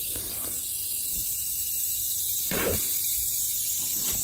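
Water running gently from a garden hose spray nozzle laid on the soil: a faint, steady hiss, with one soft knock just under three seconds in.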